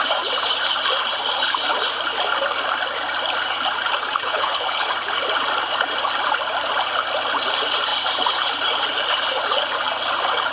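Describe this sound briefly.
Steady rushing of the Yellowstone River flowing.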